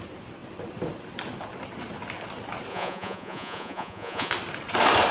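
Thin plastic bag being handled, crinkling in scattered small crackles that build into a loud, continuous rustle about four and a half seconds in.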